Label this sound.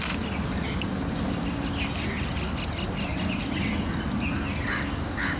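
wildlife ambience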